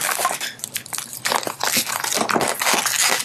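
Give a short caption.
A latex 160 modelling balloon being twisted and pinch-twisted by hand: a continuous run of short rubbery squeaks and crackling as the inflated latex rubs and turns on itself.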